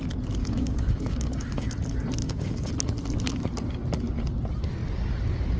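Footsteps of a person walking in running shoes on a park path, irregular soft taps over a steady low rumble.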